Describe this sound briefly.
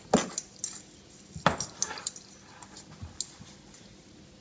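A cat batting at a hanging gold Christmas bauble: a string of light clicks, knocks and clinks as the ornament is struck and swings.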